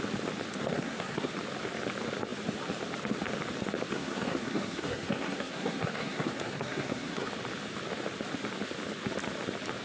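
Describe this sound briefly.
Heavy monsoon rain falling steadily on forest foliage: an even hiss with many close individual drops ticking through it.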